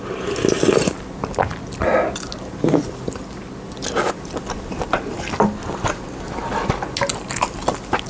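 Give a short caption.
Close-miked eating sounds: a person chewing spoonfuls of pollock roe soup and sipping the broth straight from a bowl, with many short wet mouth clicks.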